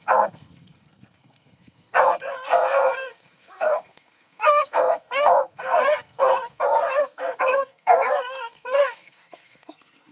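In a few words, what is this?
dog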